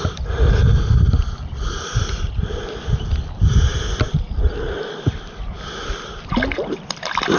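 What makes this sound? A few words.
fly line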